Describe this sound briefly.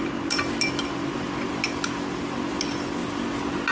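A metal teaspoon clinking against a small drinking glass: light, irregular clinks, about a dozen.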